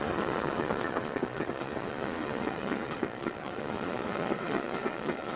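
Passenger coaches of a diesel-hauled train passing close by, the wheels and bogies running on the rails with a steady rumble and many quick clicks.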